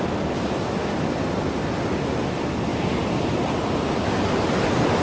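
Steady rushing wind noise on the microphone of a moving camera, with no tone or rhythm in it.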